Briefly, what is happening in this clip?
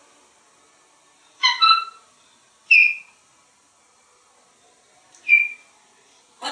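African grey parrot giving a string of short, separate whistles, chirps and squeaks with silent gaps between them, several sliding upward in pitch.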